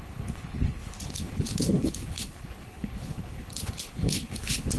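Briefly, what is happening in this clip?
Scissors cutting through a plastic courier mailer bag.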